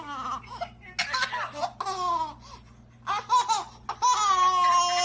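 Baby laughing in several short bursts, then a long, high-pitched squealing laugh near the end. A steady low hum runs underneath.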